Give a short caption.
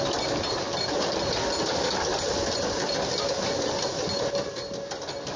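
Fast, continuous mechanical clatter of an ox-driven Persian wheel's wooden gearing, spun hard by a pair of oxen running the circuit, with a steady ringing tone above it.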